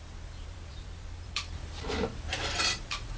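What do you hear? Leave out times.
Aviation snips cutting thin sheet steel: a run of sharp, irregular clicks as the jaws bite through the metal.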